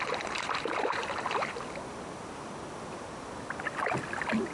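A small largemouth bass splashing and thrashing at the water's surface beside a kayak as it is reeled in. It comes in two bouts, the first in the opening two seconds and a shorter one about four seconds in.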